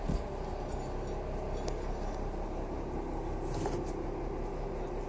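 Fishing boat's engine running steadily, a low drone, with a single thump about half a second in.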